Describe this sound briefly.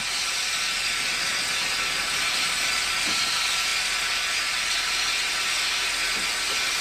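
Saddle-tank steam locomotive pulling a heritage train away.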